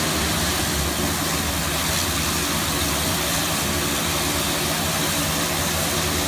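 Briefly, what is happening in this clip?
Dornier 228's twin Garrett TPE331 turboprop engines running on the ground, a loud, steady engine and propeller drone with constant high tones throughout.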